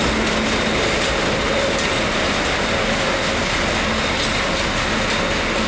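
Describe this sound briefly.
A freight train of coal hopper wagons rolling past with a steady hum and wheel clatter, ending with its rear ÖBB Taurus electric locomotive.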